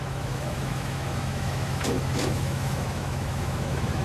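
Steady low drone of a crab boat's engine and deck machinery under a hiss of sea and spray while a crab pot is hauled aboard, with two short knocks about two seconds in.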